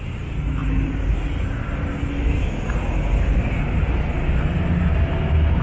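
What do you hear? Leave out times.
City street noise: a steady rumble of traffic.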